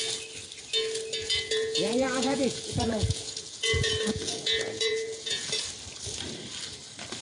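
Metal bell on a grazing water buffalo's neck clanking and ringing as it moves its head, over the crunch of plants being torn and chewed. A short call that rises and falls in pitch sounds about two seconds in.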